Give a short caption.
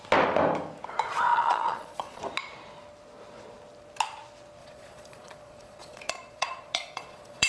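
A glass bowl and a utensil clink and scrape as an oily garlic sauce is tipped out and scraped over a cooked goat head.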